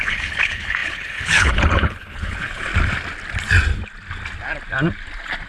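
Water sloshing and splashing at the side of a boat, with irregular low buffeting on the camera's microphone and brief muffled voices.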